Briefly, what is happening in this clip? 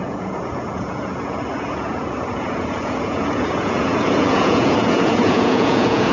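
Queensland Rail electric suburban train running through the station.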